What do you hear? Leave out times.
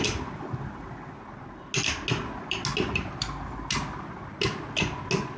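Two Metal Fight Beyblade tops spinning in a cardboard stadium, knocking together with sharp clicks and clacks at irregular intervals, roughly fifteen in all, over a faint spinning hum.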